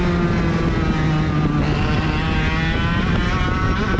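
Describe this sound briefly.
IAME KA100 100cc two-stroke kart engine at full racing load, heard from on board: its pitch climbs steadily along each straight and drops sharply as the kart slows for each corner, several times over.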